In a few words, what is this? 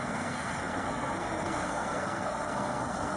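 turboprop engine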